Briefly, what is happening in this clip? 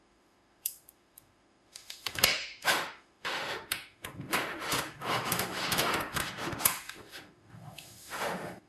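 Small magnetic balls clicking and clattering as they are handled and snapped together, in irregular bursts of rapid clicks with short pauses between.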